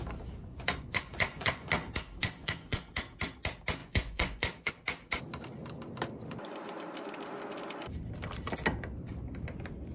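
Metal clutch parts and hand tools on a 66/80cc motorized-bike engine being worked during removal of the clutch's flower nut: a quick run of about twenty regular clicks, about five a second, then a brief faint rubbing and one light metallic clink about eight and a half seconds in.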